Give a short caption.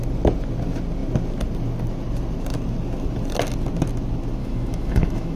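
Irregular sharp clicks and taps, about eight in all, from a fabric lamp shade being handled and clipped onto a small lamp.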